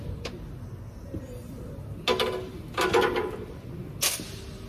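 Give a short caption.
Metal parts and tools being handled on an engine's timing gear area: a couple of light clicks.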